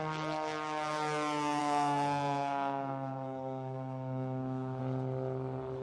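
Single-engine aerobatic propeller plane flying past low, its engine-and-propeller drone sliding steadily down in pitch as it goes by and away. It is loudest about two seconds in.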